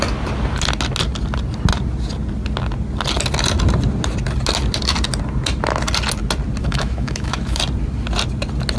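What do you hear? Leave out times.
Plastic parts of a Transformers The Last Knight Deluxe Class Crosshairs figure clicking and snapping as they are folded and pushed into car mode by hand: a run of small, irregular clicks.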